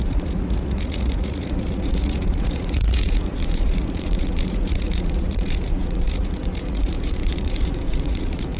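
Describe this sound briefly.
Steady road and engine noise of a vehicle at highway speed, heard from inside the cabin.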